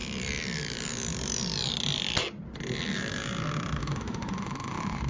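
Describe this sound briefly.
Stretch-release adhesive strip being pulled out from under an iPhone 6 battery.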